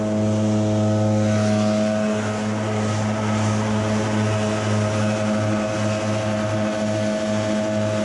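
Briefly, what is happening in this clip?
Several gas backpack leaf blowers running together at high throttle: a steady, loud engine drone from more than one engine at slightly different pitches, with the rush of blown air over it.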